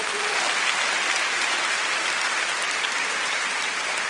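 Audience applauding steadily, a dense even patter of many hands clapping.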